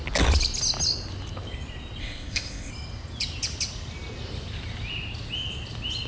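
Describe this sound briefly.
Ferro rod scraped hard with a knife spine over damp bark tinder.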